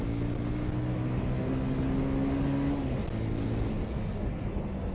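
Bajaj Pulsar 220F's single-cylinder engine running under way, its pitch climbing slightly and then dropping about three seconds in, over a steady rush of wind and road noise.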